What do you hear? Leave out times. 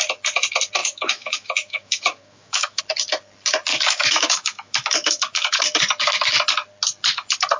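Typing on a computer keyboard.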